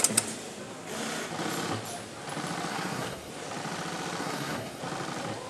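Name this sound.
sewing machine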